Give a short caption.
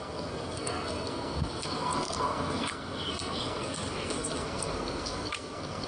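A handmade paper-and-plastic fidget toy being handled and its dome pressed, giving scattered sharp clicks and faint crinkling.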